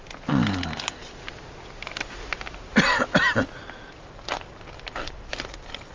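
Crinkling and clicking of a foil MRE food pouch being handled and opened. Two short voice sounds are heard: one falling in pitch near the start, and a louder, cough-like one about three seconds in.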